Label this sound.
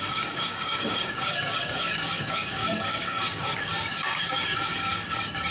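whisk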